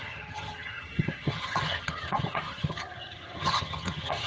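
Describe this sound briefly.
Hands kneading roti dough in a stainless steel bowl: irregular knocks and taps as the dough and fingers press and strike against the steel.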